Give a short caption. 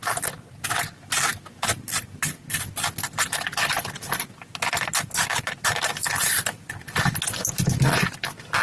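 Metal buckles and D-rings on leather bracers clinking, with leather and fur rustling and scraping as they are handled: irregular small clicks and rustles, a few louder.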